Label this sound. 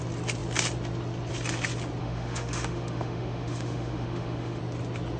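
parts handling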